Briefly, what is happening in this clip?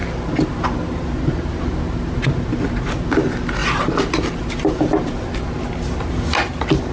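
Tarot cards being handled and laid on a table for a draw: scattered light taps and clicks.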